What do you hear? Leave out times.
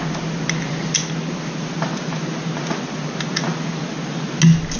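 Scattered small metal clicks and taps of a socket wrench being worked on the reed stop screws of an outboard motor's reed valve block.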